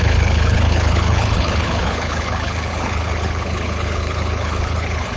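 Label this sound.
car engine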